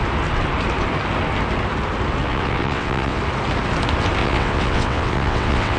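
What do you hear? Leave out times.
Steady rain falling, an even hiss of many drops that keeps the same level throughout.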